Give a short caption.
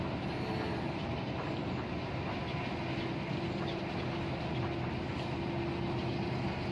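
Steady engine and road noise inside a coach cabin cruising on a motorway.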